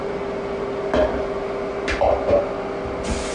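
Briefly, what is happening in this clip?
Steady hum in a small bathroom, with a few knocks as a hand works the sink faucet.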